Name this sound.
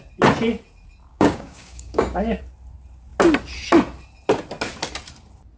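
wooden fence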